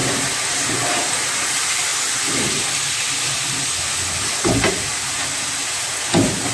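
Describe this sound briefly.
Browned sliced onions sizzling steadily in hot oil in a non-stick frying pan.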